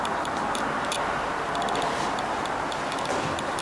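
Handling noise of a handheld camera as it is moved: a steady hiss with many light, irregular clicks.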